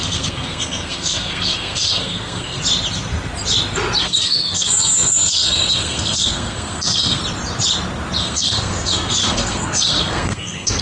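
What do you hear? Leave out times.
House sparrows chirping.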